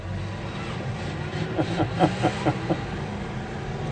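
Demolition derby cars' engines running across the arena, a steady mix of motors, with a quick run of about six louder pulses in the middle.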